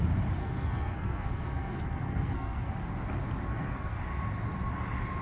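Outdoor city background noise: a steady low rumble of distant traffic, with a faint high tone that slowly falls in pitch in the second half.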